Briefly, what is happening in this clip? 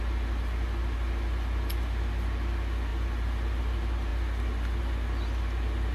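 Steady low rumble with a faint even hum from running machinery.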